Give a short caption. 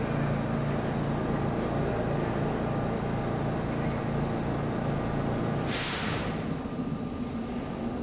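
Budd R32 subway cars standing in a station, their onboard equipment giving a steady low hum.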